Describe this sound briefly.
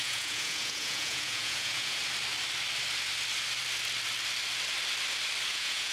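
HO scale model freight train running fast, its many coal gondolas rolling on the metal track: a steady, high rushing hiss of wheels on rails with a faint low hum underneath.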